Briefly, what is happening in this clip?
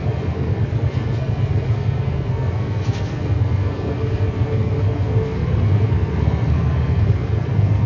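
Cummins ISL9 diesel engine of a 2011 NABI 40-SFW transit bus running under way, heard from on board: a steady low drone that swells and eases in level, with a few brief rattles. The ZF Ecolife automatic transmission is nearly silent.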